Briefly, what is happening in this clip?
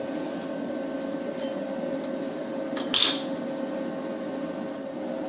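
Metal clinks and knocks as a steel strip is clamped in a bench vise.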